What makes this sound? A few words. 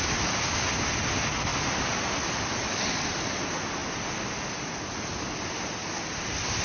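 ocean waves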